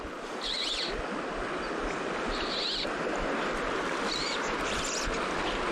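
Shallow river running over stones: a steady rush of water, with a few short high chirps about one, three and nearly four and a half seconds in.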